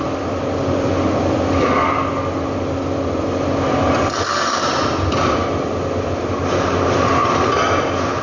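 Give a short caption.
Irregular metallic knocks and clinks as thin sheet-metal letter parts are tack-welded and handled on a metal workbench, over a steady hum.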